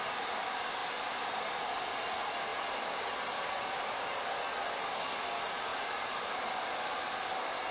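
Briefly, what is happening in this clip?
Handheld hair dryer blowing steadily as hair is dried, an even rushing hiss.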